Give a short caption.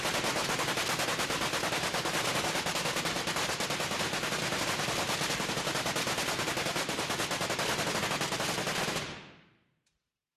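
High-voltage electric arcs (artificial lightning) crackling continuously.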